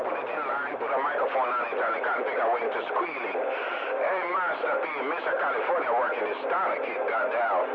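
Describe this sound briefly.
A distant station's voice coming in over an AM radio receiver, band-limited and hard to make out.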